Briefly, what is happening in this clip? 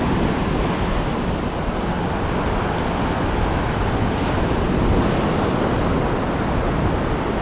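Ocean surf breaking steadily on a sandy beach, in slow swells, mixed with wind rumbling on the microphone.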